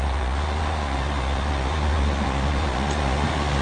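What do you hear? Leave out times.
JR Shikoku 2000 series diesel railcar pulling into the platform and slowing to a stop, its diesel engines running over a steady low rumble.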